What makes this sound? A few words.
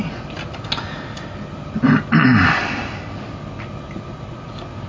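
human voice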